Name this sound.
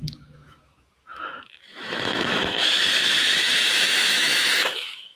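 vape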